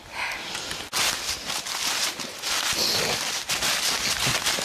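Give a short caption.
Footsteps crunching and rustling through dry fallen leaves, a series of uneven crackling steps.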